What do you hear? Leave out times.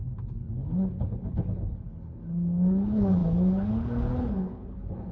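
BMW 335i's turbocharged straight-six engine revving.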